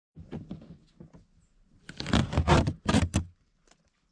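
Handling noise from the camera being gripped and moved: rubbing and scraping close to the microphone, with a few light clicks, a louder stretch of scraping about two seconds in, and another short burst near the end.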